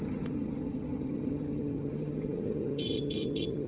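TVS Apache RR 310's single-cylinder engine running at a steady cruise under way, rising slightly in pitch in the first half second and then holding. About three seconds in come three short, high-pitched beeps.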